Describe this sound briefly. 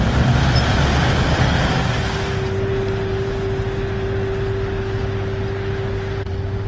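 New Holland tractors running under load, pulling Bergmann manure spreaders with the spreading gear working, a steady whine over the engine.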